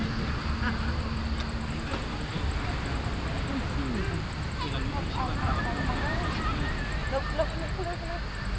varigotti, via aurelia, beach
atmosphere at a private beach in the afternoon, traffic passing by, ball games, the tickling of the sweet water shower, the drift of the sea
soundmap international: social ambiences/ listen to the people in & outdoor topographic field recordings
28 July